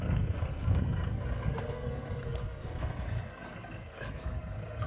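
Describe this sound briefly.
Mahindra Yuvo tractor's diesel engine running as it pulls a loaded soil trolley away, the sound growing fainter.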